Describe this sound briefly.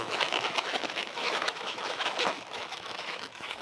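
Inflated latex 260 twisting balloons squeaking and rubbing against each other as they are handled and twisted together by hand.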